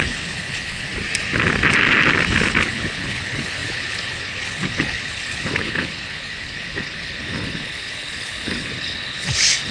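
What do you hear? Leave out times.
Riding noise of a bicycle on a paved trail, picked up by a camera mounted on the bike.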